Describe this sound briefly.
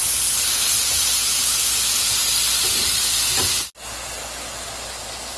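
Cheese-stuffed ground beef patties sizzling steadily on a hot griddle, just flipped.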